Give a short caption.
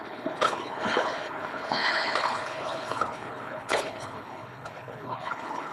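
Stunt scooter wheels rolling on a concrete skate park, with sharp clacks of the scooter hitting and landing on the concrete several times, and voices in the background.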